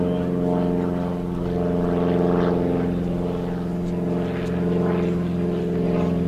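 Super Chipmunk aerobatic plane's piston engine and propeller heard from the ground as a steady, distant drone, swelling slightly a couple of times as it flies overhead.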